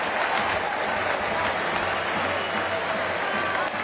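Stadium football crowd clapping and cheering, a steady wash of noise, in reaction to a red card being shown.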